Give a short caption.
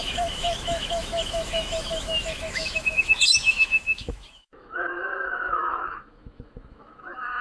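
Wild birds calling.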